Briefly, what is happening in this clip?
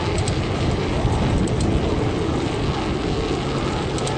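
Steady wind and movement noise rumbles as the camera travels along the road.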